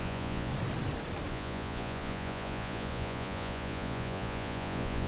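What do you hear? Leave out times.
Steady heavy rain, with low rumbles of thunder swelling now and then.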